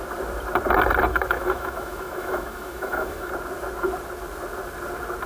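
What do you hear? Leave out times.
A-Class catamaran sailing in a light breeze: water washing along the hulls over a steady low hum.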